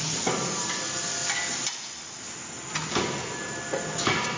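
Forging shop machinery: a steady hiss that cuts off suddenly about one and a half seconds in, and several sharp metal-on-metal clanks that ring briefly, the loudest near the end.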